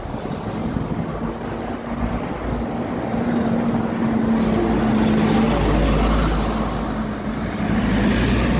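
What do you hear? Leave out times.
City street traffic.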